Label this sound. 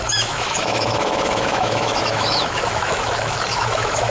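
stream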